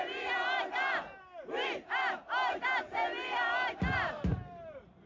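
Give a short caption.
Football supporters chanting in unison in rhythmic shouted phrases, with hand claps. One voice close to the microphone is loud and hoarse.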